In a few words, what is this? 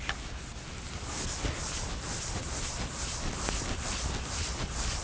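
chalkboard eraser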